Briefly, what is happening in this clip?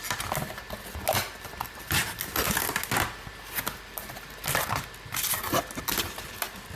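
Die-cut cardboard puzzle pieces being pressed and popped out of their sheets: irregular clicks, snaps and short tearing and crinkling of card, with paper sheets being handled.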